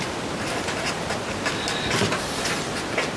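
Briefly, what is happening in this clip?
Felt-tip marker writing on paper: faint short scratching strokes with brief pauses between letters, a few strokes a little louder than the rest.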